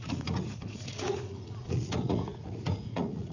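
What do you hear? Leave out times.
Hand crank turning the scissor stabilizer jack under an Airstream Bambi Sport trailer, lowering the jack onto the ground to steady the trailer, in a run of uneven mechanical clicks.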